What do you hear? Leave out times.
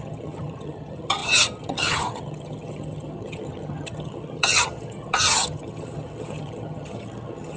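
Shredded filling being stir-fried in a pan and turned with a spatula, with a steady low sizzle and stirring.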